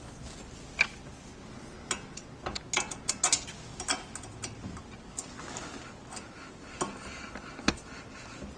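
Scattered small metallic clicks and ticks, irregular and of varying loudness, from a hex key working the end-plate screws on an AR-15 handguard rail and from the rail being handled.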